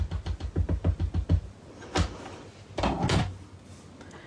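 A rubber stamp on an acrylic block being tapped on an ink pad: a quick run of light taps, about five or six a second, for a couple of seconds. Then a click and two sharper knocks about three seconds in, the second the loudest.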